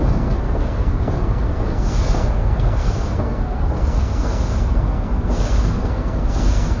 Brussels, Rue Dejoncker, street sweeper.
Early morning, rather silent at this time, a street sweeper, some bicycles and women with heels.
PCM-M10 internal microphones.